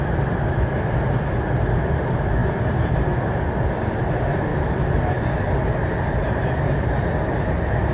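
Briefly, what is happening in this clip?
Interior of an MTR East Rail Line R-train running between stations: a steady low rumble from wheels and running gear, with a steady high hum over it.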